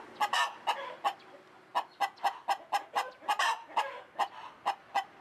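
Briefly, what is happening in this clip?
Nagoya Cochin hens cackling, a hen's egg-laying cackle taken up by the flock in a chain.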